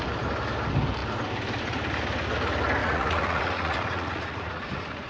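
Tractor engine running, a steady low rumble under a rushing noise that swells to its loudest about two and a half seconds in and then fades.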